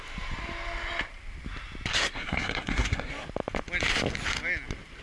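Indistinct talk close to the microphone, over low rumbling and a few sharp knocks and clicks a little past the middle.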